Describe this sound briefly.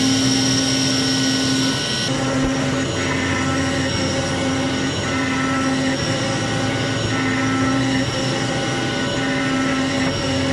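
A CNC router spindle running steadily with a high whine while milling wood.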